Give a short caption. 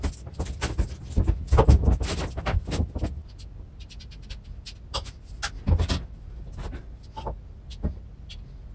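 Light handling noises of PVC pipe and fittings.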